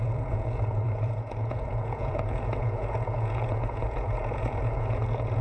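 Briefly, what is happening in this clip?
Steady wind rush and road rumble on the microphone of a handlebar-mounted GoPro Hero 4 as the bicycle rolls along a paved path.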